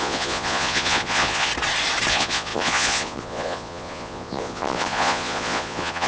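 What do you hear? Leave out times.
Close-up rustling and scuffling as gear is handled and pulled out of a log shelter, a rolled foam sleeping mat among it. Scattered sharp knocks and clicks, with a few shuffling steps on the forest floor.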